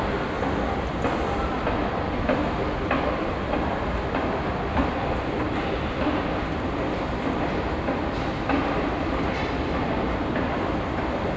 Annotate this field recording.
sound walk in metro station baixa / chiado, from ground to street level. binaural, use headphones